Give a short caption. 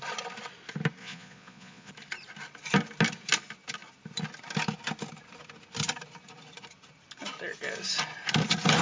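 Handling noise from taking the Tiko 3D printer apart: irregular clicks, taps and knocks as the plastic parts and the ring-shaped control board inside its housing are moved by hand.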